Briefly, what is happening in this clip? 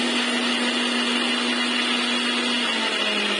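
Electric mixer grinder running, grinding bread into breadcrumbs.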